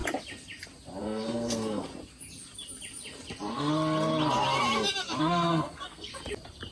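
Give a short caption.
A farm animal calling repeatedly.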